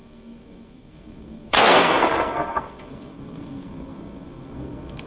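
A single revolver shot about two seconds in, fired single action with the hammer cocked by hand, its report dying away over about a second.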